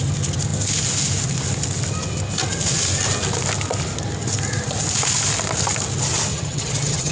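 Dry, crumbly brown dirt being squeezed and broken apart by hand and sifting down: a gritty rustle with a few sharp crackles as clumps snap.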